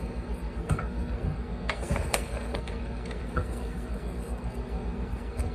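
Hands pressing soft, buttery biscuit dough pieces with cheese and bacon into a metal Bundt pan: soft squishing with scattered light taps and clicks against the pan, over a steady low hum.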